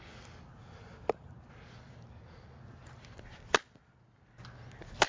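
A cricket ball coming off a willow cricket bat with a sharp crack about two thirds of the way in, then another sharp knock about a second and a half later, over a low steady hum. The bat's handle has cracked again through its glued repair.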